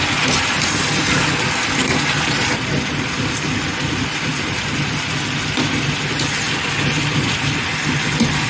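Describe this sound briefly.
Lamb pieces and chopped onion sizzling in hot oil in a pot, stirred with a spoon that knocks against the pot now and then in short clicks.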